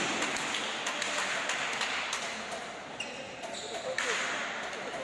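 Many voices of a crowd talking at once in an echoing sports hall, with scattered knocks and clatter.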